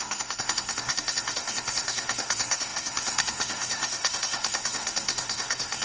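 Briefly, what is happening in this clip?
Small brass model steam engine running on compressed air.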